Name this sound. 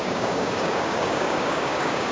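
ocean waves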